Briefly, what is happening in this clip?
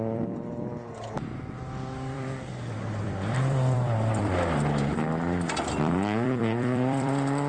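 Peugeot 107 rally car's engine at full throttle on gravel, its pitch climbing steeply through each gear and dropping at every shift or lift, over and over. It fades and swells as the car passes and comes round again.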